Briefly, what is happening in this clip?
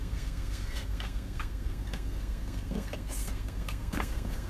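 Paper handling: a few short, crisp rustles and flicks as banknotes and a paper card are leafed through in the hands, irregularly spaced, over a steady low hum.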